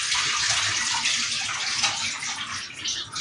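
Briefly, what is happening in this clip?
Onions frying in oil in an open pressure cooker pot on a gas burner.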